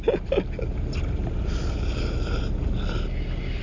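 Steady low rumble of a fishing boat at sea, with wind on the microphone. A short hissing rustle comes about two seconds in.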